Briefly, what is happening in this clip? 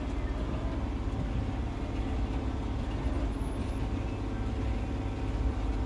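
Tractor engine running steadily under load, heard from inside the cab, with a 327 small square baler working behind it.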